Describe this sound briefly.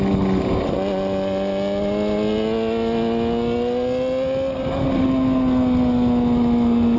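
Motorcycle engine running on the road, its revs climbing under throttle and dropping sharply several times as gears are changed, with steady wind noise over it.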